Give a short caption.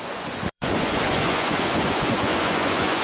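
Water rushing and splashing along the hull of a sailboat moving fast through choppy sea, mixed with wind buffeting the microphone.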